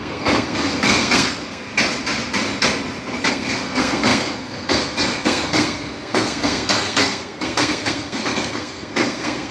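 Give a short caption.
Passenger train running along the track, its wheels clattering in a dense, continuous rattle over the rails, heard loud through an open carriage doorway.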